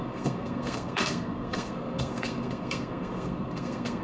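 Tarot deck being shuffled and handled, then a card laid on the table: a string of soft card snaps and taps, the sharpest about a second in, over a faint steady room hum.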